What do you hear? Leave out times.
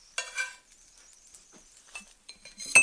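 A metal spatula clinking against ceramic plates and a cast iron skillet as fried patties are lifted out and set down. There are about five short clinks.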